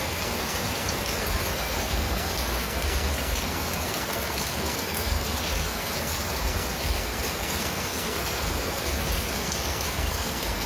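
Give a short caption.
Steady rain falling on a clay-tiled roof and garden foliage: an even hiss with the fine patter of single drops.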